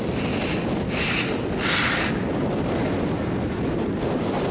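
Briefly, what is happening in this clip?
Strong wind buffeting the microphone on an open chairlift: a loud, steady low rumble.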